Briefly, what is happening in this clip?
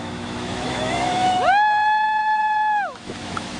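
Evinrude 150 outboard motorboat engine running at towing speed, with wind buffeting the microphone and the hiss of the boat's wake.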